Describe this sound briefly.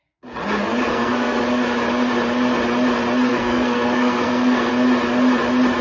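Ninja high-powered countertop blender running at full speed, pureeing chopped celery with no water added: a steady motor hum with a dense whirring grind.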